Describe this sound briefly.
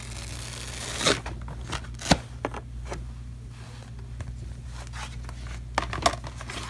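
Cardboard packaging sleeve being handled and pulled off a packaged shower curtain.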